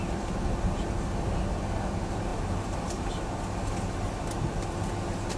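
Cabin noise of a Boeing 757-200 taxiing: the steady drone of the engines at taxi power with a constant hum running through it, and a few clicks in the second half.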